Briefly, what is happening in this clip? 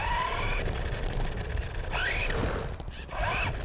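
Electric motor and gear drivetrain of a 9115 RC monster truck whining, the pitch rising and falling again and again as the throttle is worked in bursts, over a low rumble of the tyres on rough ground.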